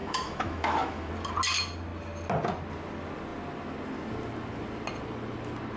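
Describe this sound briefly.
Plastic rice paddle turning over cooked rice in an electric rice cooker's inner pot: several short knocks and scrapes against the pot.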